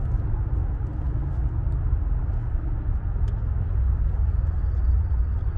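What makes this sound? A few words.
traffic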